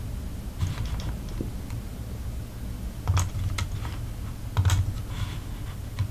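Scattered computer mouse and keyboard clicks, a handful of short separate clicks at irregular intervals, over a low steady hum.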